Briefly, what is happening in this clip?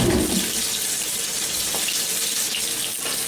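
Red snapper fillet frying skin-side down in a pan.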